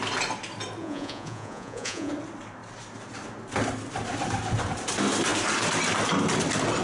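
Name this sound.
pigeon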